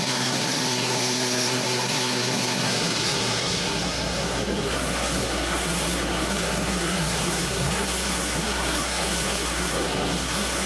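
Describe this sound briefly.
Portable fire pump engine starting and revving.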